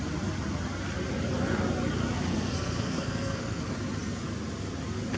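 Steady rushing outdoor background noise, with a faint short high chirp about two and a half seconds in.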